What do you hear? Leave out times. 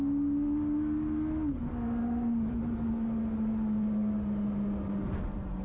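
Yamaha R1 inline-four motorcycle engine in a Mini, heard from inside the cabin while driving.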